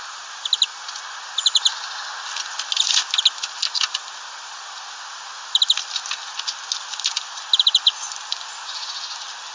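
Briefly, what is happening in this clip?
Irregular sharp clicks and taps from European greenfinches and goldfinches cracking sunflower seeds and pecking at a feeder tray, with short high chirps now and then over a faint steady hiss.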